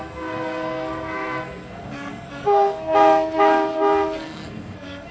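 Semi truck's multi-tone train-style air horn sounding a held chord for under two seconds, then, after a brief gap, a louder run of about four short blasts.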